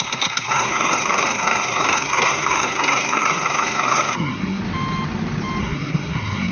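Vehicle engine noise, a rhythmic clatter at first, then steadier; about four seconds in it turns to a low engine rumble with a reversing alarm beeping evenly, about two beeps a second.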